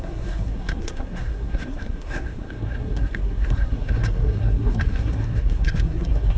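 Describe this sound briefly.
Car engine and road noise, in several clips that cut abruptly from one to the next; one stretch carries a loud even hiss and another a steady low engine hum.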